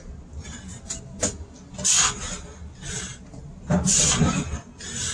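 Heavy, puffing breaths of a man working through burpees with push-ups, several hard exhalations about a second apart. A couple of sharp knocks come about a second in, as hands and body meet the concrete floor.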